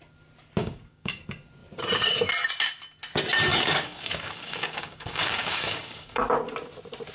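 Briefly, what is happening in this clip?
A spoon scraping and clinking against a stainless-steel mixing bowl as a thick stuffing is stirred and scooped.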